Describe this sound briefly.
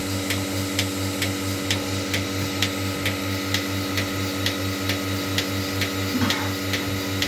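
Portable bucket milking machine running: a steady vacuum-pump hum with the pulsator clicking in a regular rhythm as it milks a cow.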